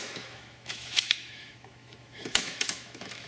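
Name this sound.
avionics radio tray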